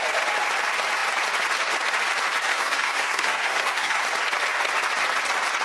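Studio audience applauding steadily, a dense patter of many hands clapping at once.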